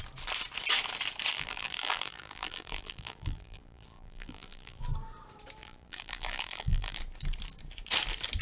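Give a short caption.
Foil trading card pack wrappers crinkling and tearing as they are ripped open by hand and the cards pulled out, in irregular bursts of rustling with short pauses between.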